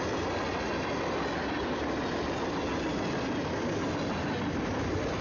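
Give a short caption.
Freight cars of a passing train rolling by close: a steady, loud noise of steel wheels on the rails.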